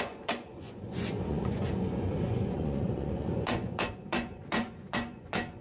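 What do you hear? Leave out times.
Hand hammer striking red-hot 80CrV2 steel on a cast steel anvil while drawing out a knife blade's tip.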